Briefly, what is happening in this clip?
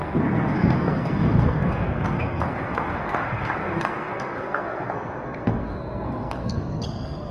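Table tennis balls clicking off paddles and the table in scattered, sharp knocks, over a steady din of voices and play from other tables echoing through a large sports hall.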